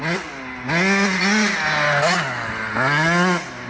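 KTM dirt bike engine revving hard as it is ridden past at speed, its pitch rising and dropping about four times as the throttle is opened and closed.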